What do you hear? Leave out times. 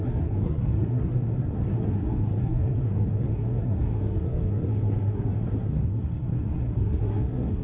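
Diesel locomotive under way on the rails: a loud, steady low engine rumble mixed with wheel-on-rail noise, heard from outside the cab.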